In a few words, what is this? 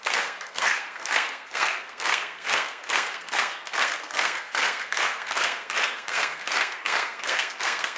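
audience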